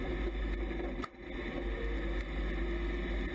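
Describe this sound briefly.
IMCA Hobby Stock race car's engine running hard at racing speed, heard from inside the car, its pitch rising and falling through the turns over a heavy low rumble.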